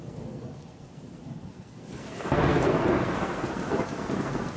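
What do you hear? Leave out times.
Thunderstorm.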